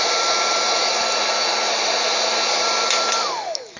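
Makita cordless heat gun's fan motor running steadily on its cool-down setting, fan only with the heater off: a steady rush of air with a constant whine. About three seconds in there are two clicks, and then the motor winds down, its pitch falling, and stops.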